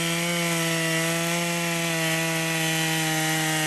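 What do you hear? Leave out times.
Chainsaw in a PortaMill chainsaw mill ripping a log lengthwise.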